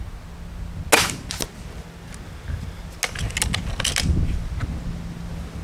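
Gamo Swarm Maxxim .22 break-barrel gas-piston air rifle firing once, a sharp crack followed about half a second later by a fainter crack. A couple of seconds later comes a quick series of mechanical clicks and knocks as the barrel is broken open to cock it.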